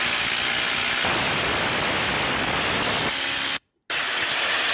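Loud, steady engine-like noise: a rushing hiss with a faint hum under it. It drops out briefly a little before four seconds in, then resumes.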